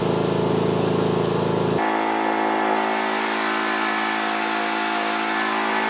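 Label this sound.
lawn mower engine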